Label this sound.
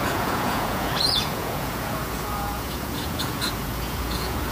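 animal call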